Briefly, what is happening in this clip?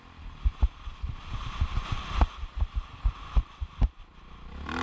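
Motocross bike engine revving hard and backing off again and again.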